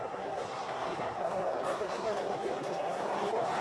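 A steady, loud rolling rumble with a rushing quality that starts suddenly and holds level throughout.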